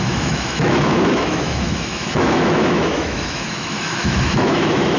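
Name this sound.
drag car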